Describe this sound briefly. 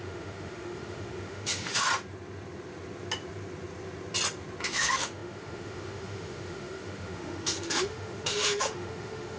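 Spatula scraping and knocking against a stainless steel wok as winter melon is stir-fried, in irregular clatters a dozen or so times, over a steady low hum.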